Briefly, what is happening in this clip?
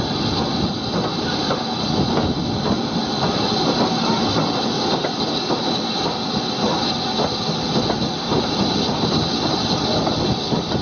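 Steam-hauled train behind a BR Standard Class 4 2-6-4T tank engine running along, heard from an open carriage window: a continuous rumble of wheels on rail with clickety-clack over the joints.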